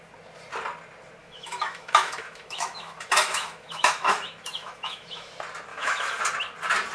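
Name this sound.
chicks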